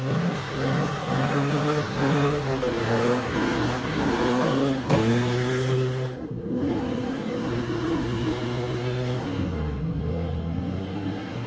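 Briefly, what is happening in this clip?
2009 Chevrolet Silverado's 5.3-litre V8 pickup engine under hard acceleration.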